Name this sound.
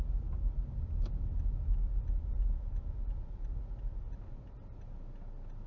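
car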